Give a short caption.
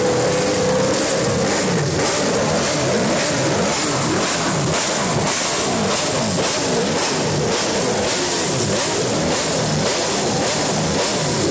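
Ducati Desmosedici MotoGP V4 racing engine running loud, its throttle blipped over and over so the revs sweep up and fall back.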